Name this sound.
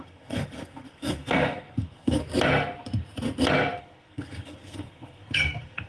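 knife chopping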